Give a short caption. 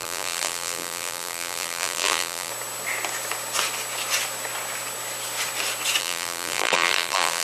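Folded paper glider models handled by hand: light rustling and crinkling of stiff paper.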